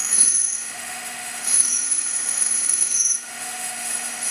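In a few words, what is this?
metal lathe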